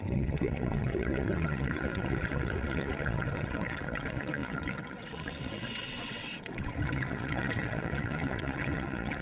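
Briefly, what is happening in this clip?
Scuba diver breathing through a regulator underwater.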